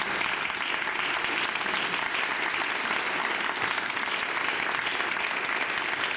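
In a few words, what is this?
applause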